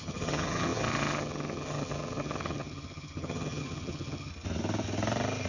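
Vintage Norton single-cylinder motorcycle engine running, its revs rising and falling as the throttle is blipped; it gets suddenly louder about four and a half seconds in.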